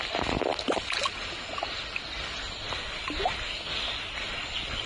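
Shallow muddy water sloshing and splashing, with a few sharp splashes in the first second or so, then a quieter steady wash of water.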